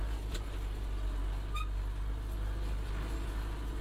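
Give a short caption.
Zetor 7211's 3.6-litre four-cylinder diesel engine running steadily under way, heard from inside the tractor cab.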